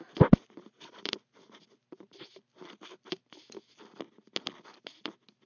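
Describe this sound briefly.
Microphone handling noise.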